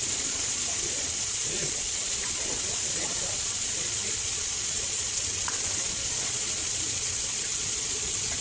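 Steady hiss of running water, even and unbroken, with faint distant voices underneath.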